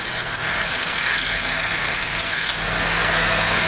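Wood lathe running, its spinning wooden blank being worked by hand: a steady high scraping hiss over the low hum of the lathe motor.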